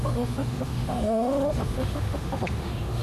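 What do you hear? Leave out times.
Backyard hens clucking softly.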